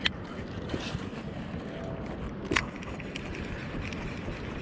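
Steady rushing noise of wind and water on the microphone of a fishing boat moving slowly along the shore, with a couple of sharp clicks.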